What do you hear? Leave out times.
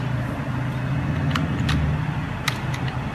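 Keystrokes on a computer keyboard as letters are typed one at a time: about eight separate clicks spread out.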